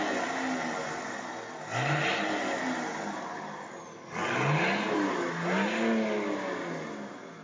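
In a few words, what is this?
diesel engine exhaust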